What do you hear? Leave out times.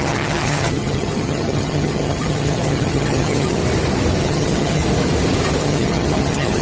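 Rain falling steadily, a dense even hiss that changes abruptly in tone and level a few times.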